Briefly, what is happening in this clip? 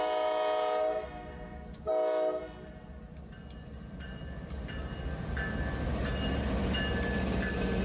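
Diesel freight locomotive's air horn sounding a grade-crossing warning: two long blasts and a short one. After the horn, the engine rumble of the lead locomotives grows as the train nears, with a crossing bell dinging over it.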